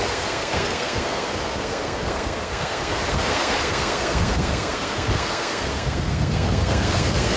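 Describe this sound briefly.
Choppy sea surf, small waves breaking and washing, with steady wind rushing and rumbling across the microphone.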